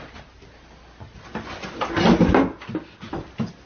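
Plastic and metal clunks and clicks of a three-wheel stroller's seat being set onto the frame and latched into place, a cluster of knocks about halfway through and a single click near the end.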